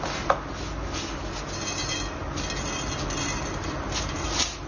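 Fenugreek seeds sprinkled into hot oil in a steel pan, sizzling, with the hiss growing brighter about two seconds in and a couple of light taps against the pan.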